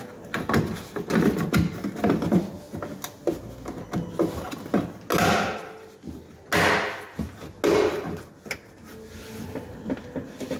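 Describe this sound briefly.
Handling noise from wiring being worked through a van's rear door frame: scattered clicks, rustles and knocks.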